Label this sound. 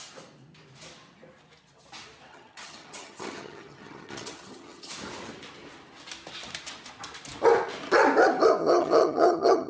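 dog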